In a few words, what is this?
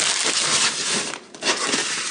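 plastic bag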